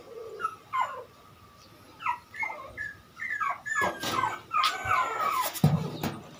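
A young puppy whimpering: a string of short, high whines that fall in pitch, with a handling bump about five and a half seconds in.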